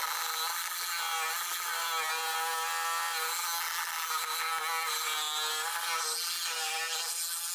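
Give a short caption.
DeWalt 20V cordless reciprocating saw with a bi-metal blade running continuously as it cuts through the layered hardened strip steel of a catalytic-converter strap on an exhaust pipe. The footage is sped up, so the saw's whine sits high and wavers in pitch as the cut goes on.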